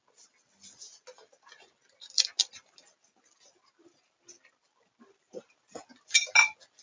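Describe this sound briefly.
Scattered short knocks and clicks as a group of donkeys jostle and drink at a water tub.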